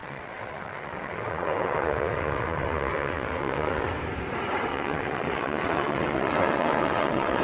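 Engines of a Southwest Airlines Boeing 737 jetliner on final approach with its landing gear down, passing close overhead. A steady jet roar grows louder about a second in and keeps building toward the end.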